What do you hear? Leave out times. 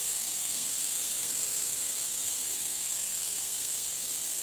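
Pressure cooker whistle: the weight lifts and steam jets out in a loud, steady hiss. This is the whistle that marks the cooker reaching pressure; the toor dal for sambar is cooked by counting two whistles.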